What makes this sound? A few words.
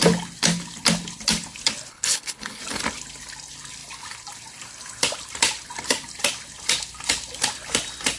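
knocking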